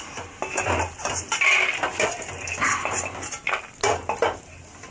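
Metal spatula scraping and clinking irregularly against a steel kadhai as ghee-roasted nuts and raisins are scooped out onto a steel plate.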